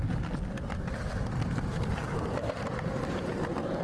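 Skateboard wheels rolling over a concrete sidewalk: a steady, loud rumble with scattered clicks as the wheels pass over cracks and grit.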